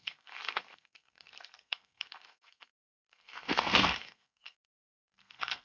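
Clear plastic bags around grid sticky-note pads crinkling as they are handled, in several short rustling bursts. The loudest comes about four seconds in, as pads are set down on a pile, with another brief burst near the end.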